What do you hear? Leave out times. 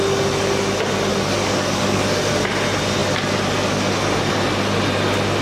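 Single-colour PVC shoe sole injection moulding machine running: a steady mechanical hum and factory noise.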